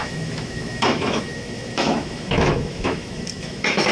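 The vented plastic cowl top panel being worked loose, giving a handful of irregular, sharp knocks and clacks.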